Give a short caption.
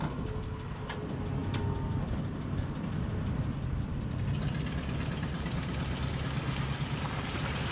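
Ford F250 pickup's engine idling steadily.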